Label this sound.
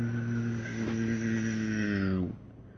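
child's voice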